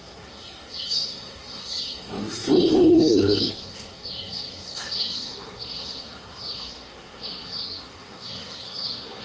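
A small bird chirping over and over, about two short high chirps a second. A louder, lower sound breaks in briefly about two and a half seconds in.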